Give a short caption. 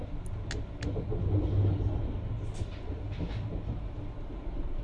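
Low rumble of a passenger train heard from inside the carriage as it pulls out of a station, a steady drone with scattered clicks and knocks from the wheels running over rail joints and points.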